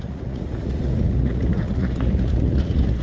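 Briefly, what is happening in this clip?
Wind buffeting a helmet-mounted camera's microphone over the rumble of mountain bike tyres on a dirt trail during a fast downhill run.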